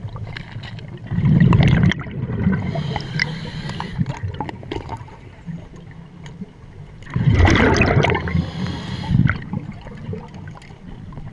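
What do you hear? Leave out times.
Scuba diver's breathing through a regulator underwater.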